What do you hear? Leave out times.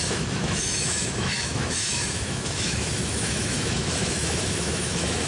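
Long broad-gauge freight train of open coal wagons rolling past, a steady rumble and clatter of wheels on rail with faint, intermittent wheel squeal on the curve.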